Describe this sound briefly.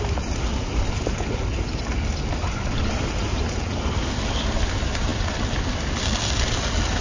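Fat sizzling and spitting as whole chickens roast on spits over a fire, a steady hiss with an occasional pop.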